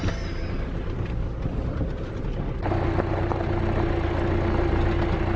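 A 4WD vehicle's engine running as it drives along; about three seconds in the sound switches to a steadier, louder engine drone at an even pitch.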